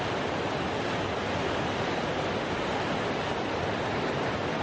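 Fast mountain river rushing over rocks, a steady loud rush of white water; the river is running high with snowmelt.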